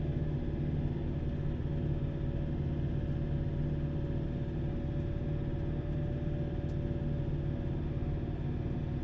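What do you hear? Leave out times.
John Deere 4052R compact tractor's diesel engine running steadily under load, heard from inside the cab, with a PTO-driven rotary cutter mowing dry grass.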